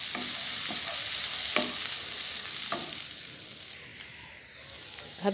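Minced meat sizzling in a hot non-stick frying pan while it is stirred with a wooden spoon, with a few short scraping strokes. The sizzle grows quieter in the second half.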